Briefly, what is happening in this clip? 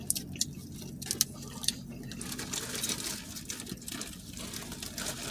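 Paper napkin and fast-food burger wrapper crinkling and rustling as food is handled, with scattered small clicks.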